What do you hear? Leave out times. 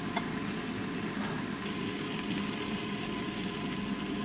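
Steady fan noise from a running kitchen appliance.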